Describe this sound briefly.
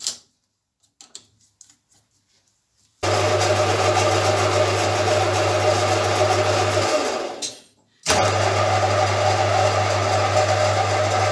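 Small metal lathe running under power.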